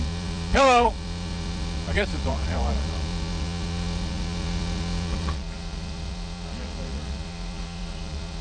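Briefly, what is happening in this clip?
Steady 60 Hz mains hum with a stack of overtones, ground-loop noise induced into the recording by running the camera from its AC adapter.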